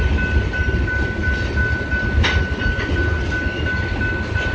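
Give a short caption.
Freight cars rolling slowly through a grade crossing: a steady low rumble of wheels on the rails with occasional sharp clicks, over the crossing's warning bell, a constant high ringing tone.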